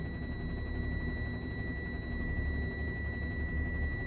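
Truck's low-air-pressure warning buzzer sounding one steady high tone over the engine idling: the air tanks are still below about 60 PSI while the compressor builds pressure back up.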